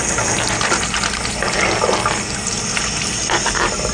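A knife scraping and tapping sliced Polish sausage off a plastic cutting board into a glass bowl: a run of small, light clicks and taps over a pot bubbling steadily on the stove.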